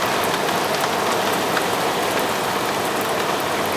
Soundscapes > Other
A short recording of a rain shower from a semi open window in my flat.